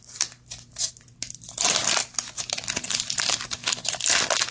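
Foil wrapper of a Pokémon trading-card booster pack being torn open and crinkled: a string of sharp crackling rips, loudest about two seconds in and again near the end.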